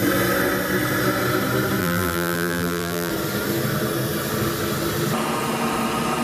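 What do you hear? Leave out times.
Handheld GrillGun propane torch: a few sharp clicks.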